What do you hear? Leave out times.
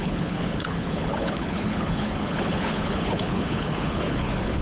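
Steady wind buffeting an action camera's microphone over the wash of ocean waves.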